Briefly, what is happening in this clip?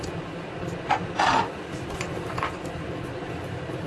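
A frying pan knocking against the metal grate of a gas hob as it is handled and lifted off, with a handful of sharp clicks and knocks.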